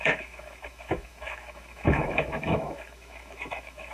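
Scissors cutting into a mailed package, with the packaging rustling: a sharp snip about a quarter of a second in, a few small clicks, and a stretch of crinkling around two to three seconds in.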